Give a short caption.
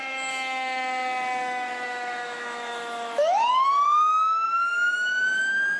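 Fire truck sirens as the apparatus pull out.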